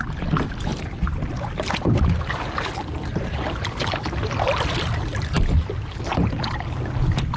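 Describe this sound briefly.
Kayak paddling: the paddle blades swish and splash through the water stroke after stroke, with irregular knocks and thumps.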